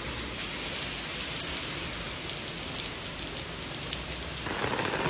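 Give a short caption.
Heavy rain pouring down on pavement, a dense steady hiss.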